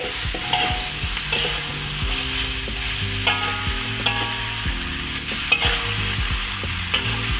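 Chicken pieces, pumpkin cubes and chillies sizzling in oil in a metal wok. A metal spatula scrapes and clacks against the pan as they are stir-fried.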